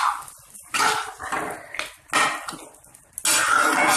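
Metal spatula scraping and knocking against a kadai (wok) as a thick, wet curry is stirred, with sharp strokes about once a second.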